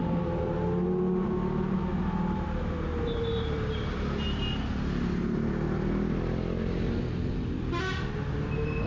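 Supercharged Kawasaki Ninja H2 motorcycle engine running through city traffic, its pitch falling and rising as the throttle changes. Short car horn toots sound around the middle, and a sharper horn blast comes near the end.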